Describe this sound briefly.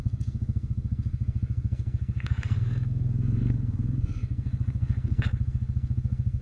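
Yamaha 700 ATV engines running at low speed, a steady low hum.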